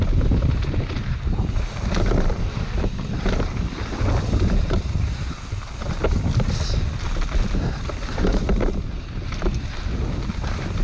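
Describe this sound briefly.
Wind buffeting the camera microphone while a mountain bike descends a dirt and gravel trail at speed, with tyres rumbling over the ground and frequent short clatters and knocks as the bike goes over rocks and bumps.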